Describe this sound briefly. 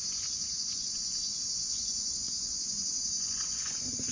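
A steady, high-pitched drone of insects in the summer vegetation, unbroken throughout.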